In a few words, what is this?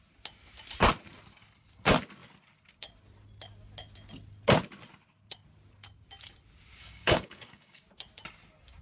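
pistol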